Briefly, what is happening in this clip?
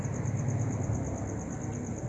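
A cat eating dry kibble from a plastic tub, with scattered sharp clicks of chewing and kibble moving, over a low rumble and a steady high chirring of crickets.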